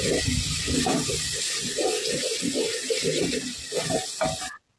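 Spiced masala loosened with a little water, sizzling and bubbling in an aluminium pressure cooker while a wooden spatula stirs and scrapes through it. The sound cuts off abruptly near the end.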